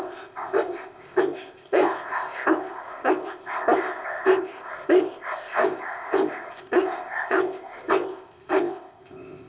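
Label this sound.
dog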